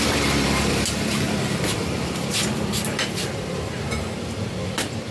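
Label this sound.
vehicle engine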